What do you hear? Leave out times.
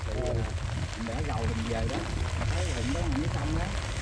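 Steady rain falling on a field of pepper plants, with wind noise on the microphone and faint voices talking quietly in the background.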